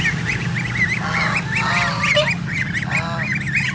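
Goslings peeping rapidly and continuously in short rising-and-falling chirps, with a few lower, longer calls from adult geese about a half, one and a half and two and a half seconds in.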